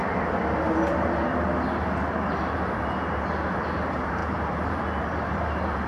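Steady outdoor background noise: a continuous low rumble, with a few faint short high chirps over it.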